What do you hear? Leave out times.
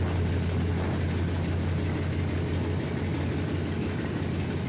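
Diesel locomotive running light along the track: a steady, loud engine drone with the rumble of the wheels on the rails.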